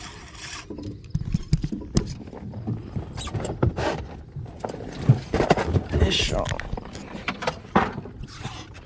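Irregular knocks, clatter and rustling from someone moving about in an aluminium fishing boat and handling a fishing rod.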